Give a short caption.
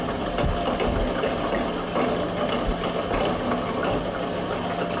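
Toy nagashi-somen spiral slide running: its small pump motor hums steadily while water flows down the plastic chute, with occasional light clicks of chopsticks and bowls.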